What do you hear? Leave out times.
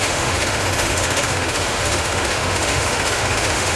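Electroputere LDE 060-DA diesel-electric locomotive's Sulzer 12LDA28 twelve-cylinder diesel engine running under load as it slowly hauls a heavy loaded coal train while shunting.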